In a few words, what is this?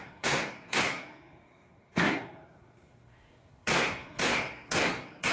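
hammer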